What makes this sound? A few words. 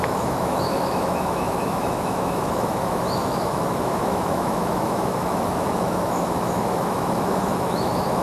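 bird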